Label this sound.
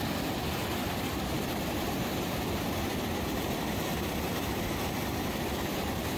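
weir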